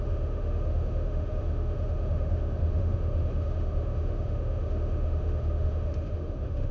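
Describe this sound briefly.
Socata TB9 Tampico's four-cylinder Lycoming engine and propeller running at taxi power, heard from inside the cockpit.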